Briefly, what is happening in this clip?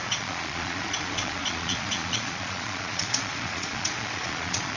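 Light, irregular clicks and ticks from a hand-held box vape mod with a rebuildable atomizer being handled, over a steady background hiss and a low hum.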